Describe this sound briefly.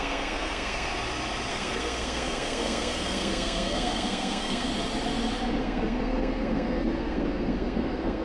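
Saitama Railway 2000 series train's Mitsubishi IGBT VVVF inverter and traction motors under acceleration.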